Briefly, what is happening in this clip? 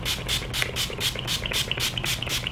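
Finger-pump mist bottle of Milk Makeup Blur Spray setting spray being spritzed rapidly at the face.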